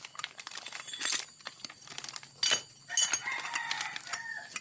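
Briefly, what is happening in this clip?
Thin plastic packaging bag crinkling and crackling with sharp snaps as a new clutch housing is turned over inside it by hand.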